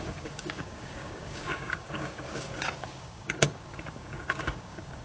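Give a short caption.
Hands working wires into a metal electrical box.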